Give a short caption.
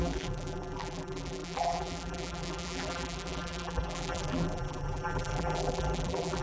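A silicone spatula knocks against a glass bowl a few times.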